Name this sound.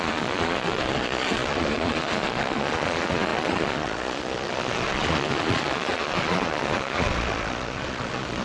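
waves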